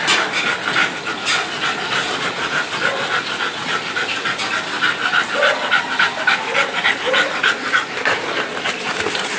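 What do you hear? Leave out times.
Dogs at play, with a bulldog panting heavily.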